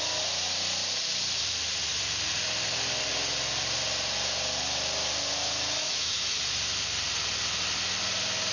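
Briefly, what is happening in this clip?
Supercharged Ford 4.6-litre three-valve V8 of a ProCharger-equipped Roush Stage 2 Mustang idling steadily, under a loud steady hiss.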